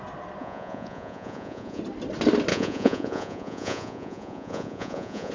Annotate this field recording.
I asked myself during the race : how to explain with sound this is here an enormous four wheels race ? Not easy... I took the idea to record the wheels, jumping a small metallic gutter. That's probably the best way... So its wheels wheels wheels wheels ... and at the end, a small accident.